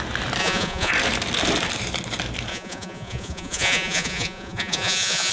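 Small plastic bags of diamond-painting drills crinkling and rustling as they are handled, with a sharper rustle about a second in and a louder stretch near the end.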